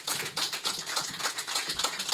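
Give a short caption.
Audience applauding, many hands clapping at once.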